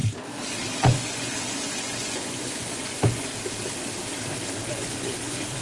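Kitchen faucet running steadily into a stainless steel sink while hands are rubbed and washed under the stream. Two short knocks come about a second in and again about three seconds in.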